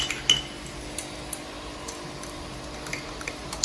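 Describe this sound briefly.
A spoon and dishes clinking in a few short clusters of sharp clicks, over a steady low hum.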